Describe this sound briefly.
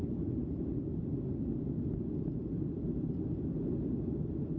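Cabin noise of a Boeing 737-800 in its climb, heard from a window seat over the wing: the CFM56-7B engines and the rushing air make a steady low rumble that stays even throughout.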